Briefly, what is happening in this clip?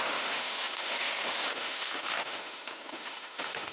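Leafy branches and brush rustling and crackling in irregular bursts as leaves are cut and handled, with a few sharp snaps.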